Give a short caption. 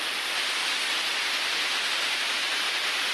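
Steady, loud hiss of background noise, even and unchanging, with no rhythm, tones or knocks.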